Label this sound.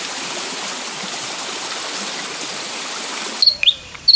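stream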